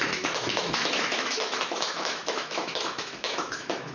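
Small audience applauding: many quick, overlapping claps that thin out toward the end.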